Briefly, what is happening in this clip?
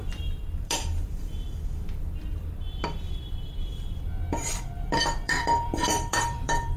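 Steel spoon knocking and scraping against a nonstick kadhai and a metal mould as thick besan barfi mixture is emptied out. A couple of single knocks come first.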